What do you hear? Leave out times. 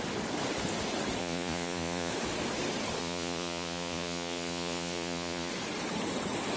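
Shallow river rushing over small rapids: a steady wash of churning water.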